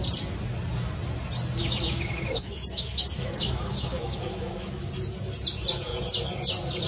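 Small songbird singing in short phrases of quick, high, down-slurred notes, three phrases in all: one at the very start, one around the middle and one a little past two-thirds through. A steady low rumble runs underneath.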